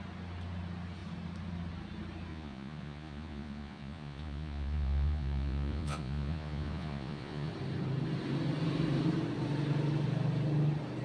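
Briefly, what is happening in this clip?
A motor vehicle engine running.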